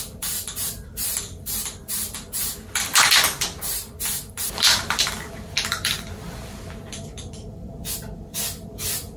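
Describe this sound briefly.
Aerosol spray paint can spraying black paint in many short bursts onto a galvanized sheet-metal panel.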